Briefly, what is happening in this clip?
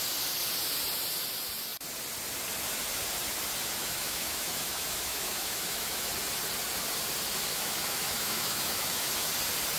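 Waterfall: a steady, dense rush of falling water.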